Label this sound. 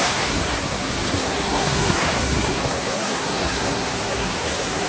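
ocean surf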